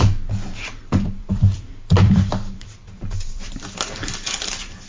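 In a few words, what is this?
card pack wrapper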